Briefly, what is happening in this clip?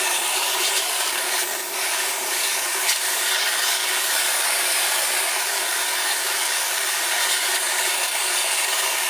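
Gas torch flame hissing steadily as it heats a beeswax-coated steel railroad spike, burning the wax in as a black finish.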